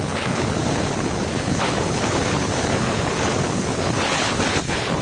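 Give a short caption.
Fiber laser tube cutting machine's assist-gas jet hissing steadily as it cuts lettering into a steel tube.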